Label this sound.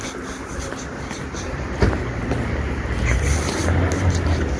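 car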